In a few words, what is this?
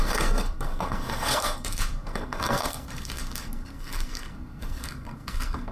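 card pack wrapper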